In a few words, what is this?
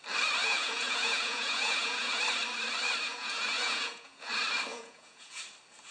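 cordless drill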